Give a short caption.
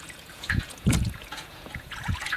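Water trickling, dripping and sloshing as raw meat is rinsed and handled by hand, with scattered small clicks and splashes.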